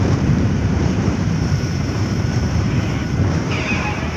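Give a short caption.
Steady engine and road noise from a moving vehicle, with wind rumbling on the microphone.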